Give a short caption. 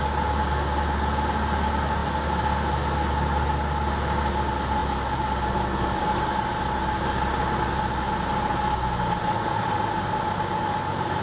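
Cessna 172's piston engine and propeller droning steadily in flight, heard from inside the cockpit.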